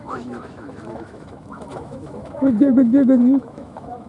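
Ostrich chicks calling: a soft, warbling coo about a second long, starting about two and a half seconds in.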